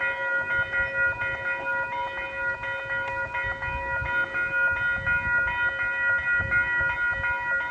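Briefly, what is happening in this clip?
Railroad crossing warning bell ringing steadily as the crossing gates lower and stay down.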